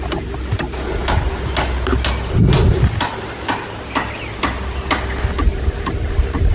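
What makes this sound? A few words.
ticking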